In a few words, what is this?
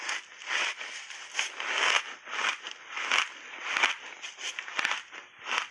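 ice chewing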